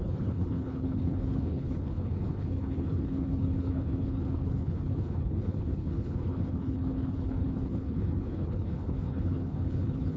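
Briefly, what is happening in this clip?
Steady rumble and rush of jet engines and airflow inside a jet airliner's cabin, heard from a window seat over the wing in low-altitude flight.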